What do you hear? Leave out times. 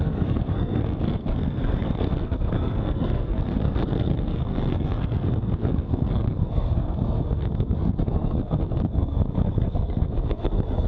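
Steady wind rush buffeting the microphone of a bike-mounted action camera on a road bicycle at about 60 km/h, mixed with tyre noise on the road, and a faint steady high whine.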